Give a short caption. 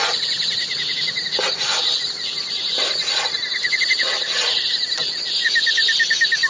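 Insects trilling steadily, with occasional bird chirps.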